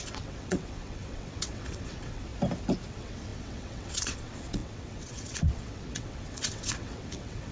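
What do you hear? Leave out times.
Dried mandarin orange pieces being torn apart by hand: faint, irregular crisp ticks and snaps.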